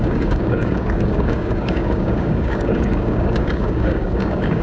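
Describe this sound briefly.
Dishwasher wash cycle heard from inside the tub on the bottom rack: water from the spray arm pelts the camera and dishes in a steady loud rush, over a constant low hum from the pump, with scattered small ticks of drops striking.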